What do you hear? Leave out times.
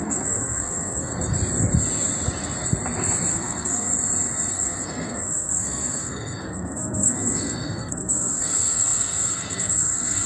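Electric freight locomotive hauling an intermodal train slowly over the tracks: a steady rumble of wheels on rail.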